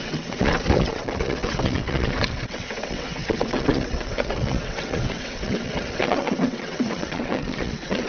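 Mountain bike riding fast downhill over a rocky, leaf-covered dirt trail: steady tyre noise on dirt and leaves, broken by frequent knocks and rattles as the bike hits rocks and roots.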